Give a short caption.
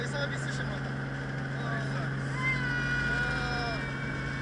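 Robinson R44 helicopter's piston engine and rotor running steadily, heard from inside the cabin, as the helicopter sets down and sits on the ground. A steady drone with fixed low tones.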